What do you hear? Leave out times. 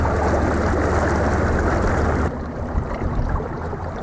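Water rushing and hissing past the hull and in the wake of a small sailing trimaran under way.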